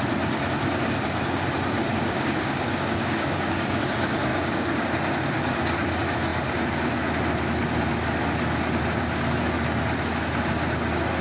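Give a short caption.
Laverda M132 combine harvester's engine and machinery running steadily while its unloading auger pours grain into a trolley, a constant heavy mechanical hum.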